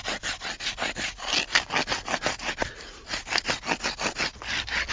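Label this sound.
wood on stone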